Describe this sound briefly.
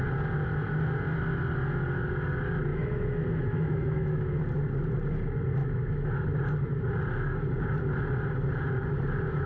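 Ford Crown Victoria V8 engine running hard under race load, heard from inside the race car's cabin.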